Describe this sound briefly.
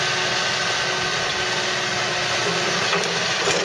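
Komatsu PC250LC hydraulic excavator running steadily as its boom and arm are worked: diesel engine and hydraulics at working revs.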